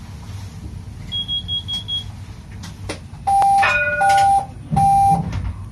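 A standing tram beeps: a quick run of short high beeps, then three loud long beeps, the kind of warning a tram gives before its doors close, over the low steady hum of the tram at rest.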